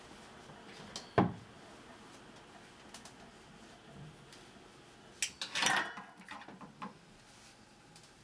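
Kitchen clatter of utensils and cookware being handled: a single sharp knock about a second in, then a quick run of clattering knocks and clinks about five seconds in.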